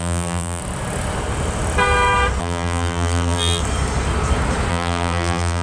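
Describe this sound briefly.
Steady road traffic noise from passing cars, auto-rickshaws and motorbikes, with several short horn toots.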